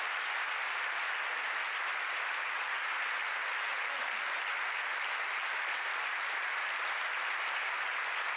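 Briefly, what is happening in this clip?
A large audience applauding, dense and steady for the whole stretch.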